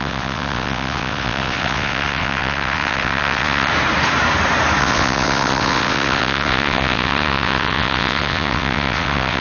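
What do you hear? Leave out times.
Road traffic going by.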